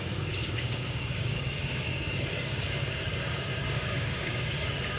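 A steady low engine-like rumble runs without a break.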